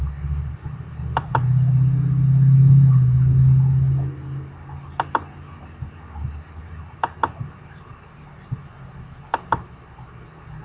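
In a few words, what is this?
computer mouse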